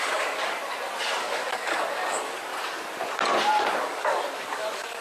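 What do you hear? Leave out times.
Bowling-alley din: steady mechanical noise from the lane machinery resetting and balls rolling, with background voices.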